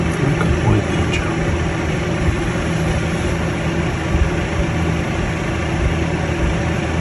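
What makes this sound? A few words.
dog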